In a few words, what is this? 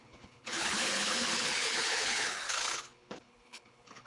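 cordless drill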